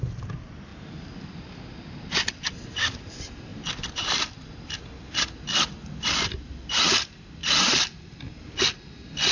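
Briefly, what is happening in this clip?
Radio-controlled Vaterra Twin Hammers rock racer crawling over bricks and a log: a long run of irregular sharp clacks, knocks and scrapes as its tires and chassis work against the brick and bark, over a faint steady whine from its brushless motor and gears.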